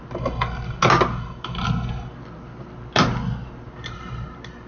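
Clicks and handling knocks from a hand at the rear panel of a Dynacord PowerMate 600 powered mixer, by its power switch. Two sharp clicks come about two seconds apart, the louder one a little over half a second in, with softer knocks and rustles between them.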